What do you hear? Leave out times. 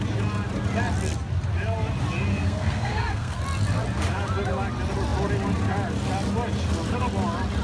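Engines of several small four-cylinder and V6 demolition derby cars running and revving in a steady drone. A crowd is shouting and cheering close by. A few sharp bangs, from cars ramming each other, cut through.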